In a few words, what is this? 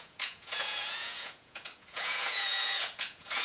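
cordless drill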